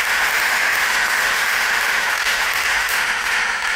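Audience applauding, faint, with a dense patter of claps that begins to die away near the end.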